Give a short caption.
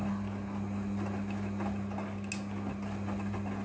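Midea front-loading washing machine turning its drum in a wash cycle: the motor starts up with a steady low hum and the wet load tumbles and swishes inside, with a few sharp clicks.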